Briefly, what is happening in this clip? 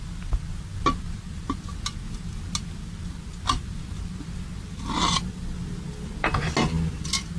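Scattered clinks, taps and scrapes of metal cans and a wooden board being handled.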